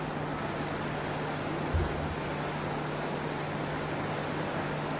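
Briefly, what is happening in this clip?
Rushing water of river rapids: a steady even hiss.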